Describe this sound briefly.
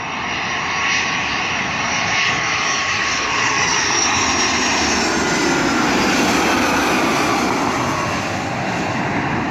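Airliner's engines passing close by.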